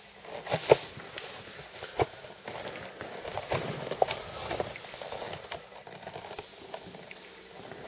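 Handling noise from a T-bar applicator worked by hand against a wooden floor: scattered clicks and knocks, two sharp ones about a second and two seconds in, then a stretch of scuffing and rustling near the middle.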